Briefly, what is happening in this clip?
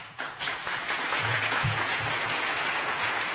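Audience applauding.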